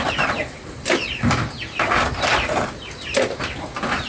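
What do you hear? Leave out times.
Dried salted fish rustling and clicking as handfuls are scooped from a basin and dropped into a plastic container: a run of short dry crackles and taps.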